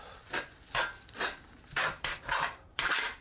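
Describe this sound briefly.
A spoon stirring and scraping thick refried beans around a cast iron skillet.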